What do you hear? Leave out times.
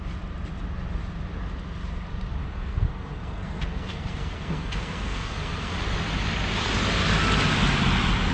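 Street traffic on a wet, slushy road: a car passes.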